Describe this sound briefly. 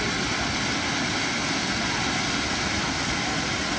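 Small waterfall of three streams pouring steadily over moss-covered rocks, a constant even rush of water.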